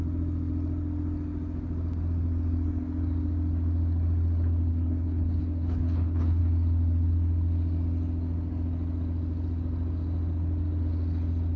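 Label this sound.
boat engine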